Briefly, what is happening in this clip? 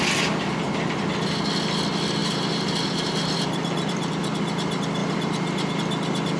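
Sawmill's large circular head saw ripping through a log.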